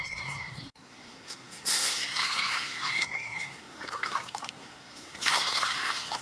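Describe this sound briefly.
Water splashing and cockle shells clattering in several separate bursts as the cockles are handled in a basin of water and stirred in a wok of cooking water.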